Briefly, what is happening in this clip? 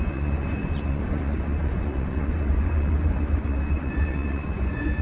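Norfolk Southern manifest freight train of covered hopper cars rolling past, a steady heavy rumble with faint thin high-pitched squeals coming and going.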